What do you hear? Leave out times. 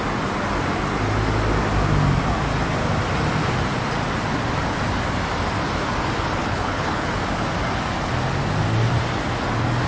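Steady city street traffic noise.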